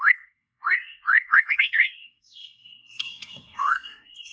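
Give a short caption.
White-rumped shama (murai batu) singing in full voice: a varied run of rising and falling whistles and quick trills, in phrases separated by brief pauses.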